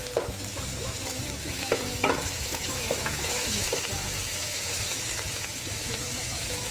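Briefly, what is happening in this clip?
Diced bacon and crumbled sausage meat frying in oil in an aluminium pot, a steady sizzle, while a wooden spoon stirs them, scraping and knocking against the pot now and then.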